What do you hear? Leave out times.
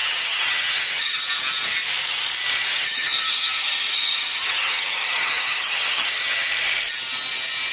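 Makita XGT GA005G 125 mm cordless brushless angle grinder with a cutting disc, cutting through steel square tubing.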